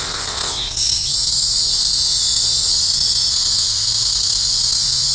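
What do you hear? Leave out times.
Garden hose spray nozzle running a steady jet of water, rinsing cleaning solution out of a cotton air filter and splashing onto concrete.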